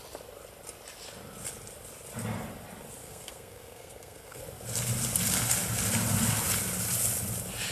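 Leafy shrub branches rustling as a hand reaches into the bush and pulls a kitten out, starting about four and a half seconds in and running on steadily, with a low steady sound under the rustle. Before that there are only faint sounds and one short low noise.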